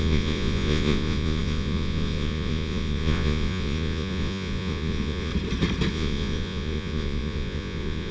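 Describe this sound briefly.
Motor jigger's engine running at low speed as the rail trolley rolls slowly along the track.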